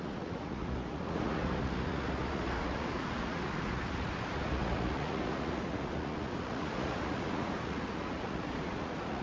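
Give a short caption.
Ocean surf breaking on a beach, a steady, even wash of waves.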